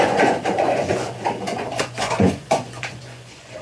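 Rustling and light clattering of plastic lids being handled and set out, with a sharper knock about two and a half seconds in.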